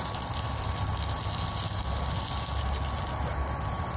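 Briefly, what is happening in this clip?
BioLite wood-burning camp stove with grill top: its fan running with a steady whine while the fire crackles and the food sizzles, with scattered light clicks and one sharper click late on as tongs work the food on the grill.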